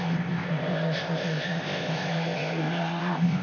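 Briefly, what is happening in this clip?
Racing hatchback's engine running hard on the circuit.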